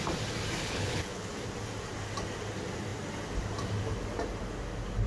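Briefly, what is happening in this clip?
Silicone spatula scraping and stirring moist boondi in a non-stick frying pan, with several light ticks where it knocks the pan, over a steady hiss and low hum.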